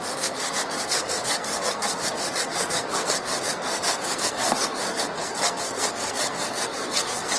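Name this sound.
hand saw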